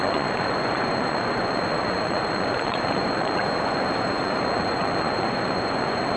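Soft, steady wash of small wavelets lapping at the rocky edge of a loch, with a few faint ticks and splashes.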